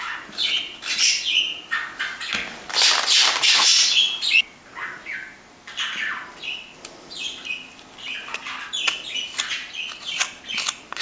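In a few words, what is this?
knife scraping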